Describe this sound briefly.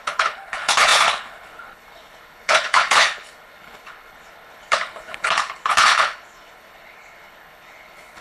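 Hard plastic shape blocks clattering as they are dropped one by one through the shape-sorter holes of a toddler activity cube and knock against the blocks already inside.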